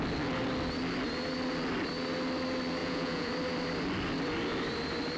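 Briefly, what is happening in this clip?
Syma X5C toy quadcopter's small electric motors and propellers whining loudly in flight, heard close up through its own onboard camera. The pitch wavers up and down again and again as the motors speed up and slow down.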